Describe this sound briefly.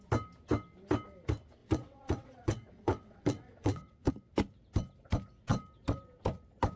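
Garlic with salt and oregano being pounded with a pestle in a mortar.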